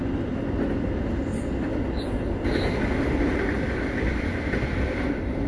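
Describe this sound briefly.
Running noise of a moving Indonesian passenger train heard from inside an executive-class coach.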